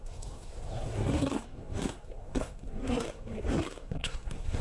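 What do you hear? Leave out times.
Crunching bites and chewing of packed powdery ice, a dense run of crisp crackling crunches one after another.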